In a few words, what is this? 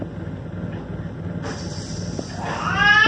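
child voice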